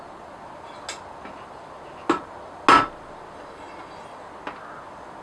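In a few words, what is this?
hammer on anvil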